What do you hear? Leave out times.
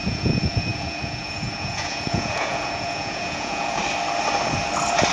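Approaching Indian Railways diesel locomotive, a steady engine whine over a rumble that grows louder as it nears.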